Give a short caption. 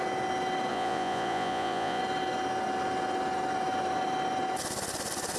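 Steady noise of an aircraft's engines and rushing air heard from on board, with a constant hum running through it. The sound changes abruptly a few times where the footage is cut.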